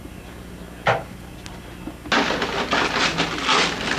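Wrapping paper rustling and crinkling as a present is handled, starting about two seconds in, after a single sharp click about a second in.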